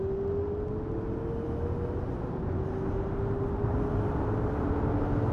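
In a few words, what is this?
e-scooter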